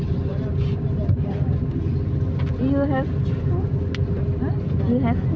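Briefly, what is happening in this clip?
Steady low rumble of a vehicle's engine and road noise, heard from inside the moving vehicle, with indistinct voices in the background.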